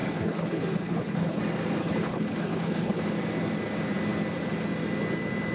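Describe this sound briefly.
Helicopter in flight heard from inside the cabin.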